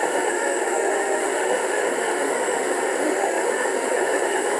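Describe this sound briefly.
Speaker of an RC engine-sound module in a Tamiya M1025 Hummer model truck, playing a simulated engine running note.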